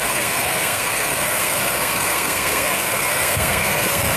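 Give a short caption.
Steady rain falling, an even hiss.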